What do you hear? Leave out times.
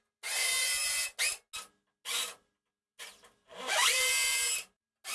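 DeWalt cordless angle grinder running in long stretches with a steady whine as it cuts the aluminium chassis braces, stopping briefly a few times.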